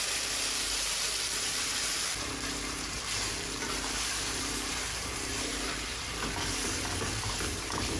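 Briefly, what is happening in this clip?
Kitchen cooking sounds.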